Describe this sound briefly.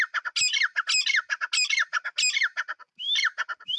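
Grey francolin calling.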